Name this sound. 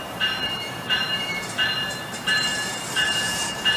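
train bell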